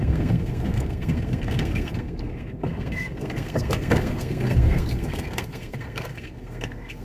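Vehicle cabin noise while driving slowly on a rough dirt track: a low engine and tyre rumble with scattered bumps and rattles, growing quieter over the last couple of seconds.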